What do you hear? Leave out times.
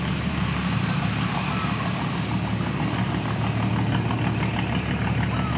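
Small boat engine running steadily, with a fast, even putter.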